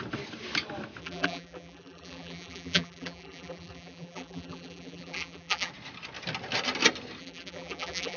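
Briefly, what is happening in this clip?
Hands working a diesel heater fuel line and its hose clamps into place: irregular clicks, knocks and rubbing of hose and metal fittings.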